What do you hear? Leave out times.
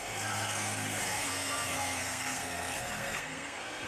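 DeWalt sliding compound miter saw cutting through a 2x board.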